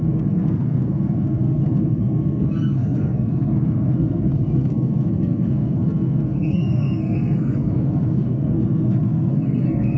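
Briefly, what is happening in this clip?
Boeing 737 cabin noise during the climb after takeoff: a steady, loud rumble of the engines and airflow heard from a window seat.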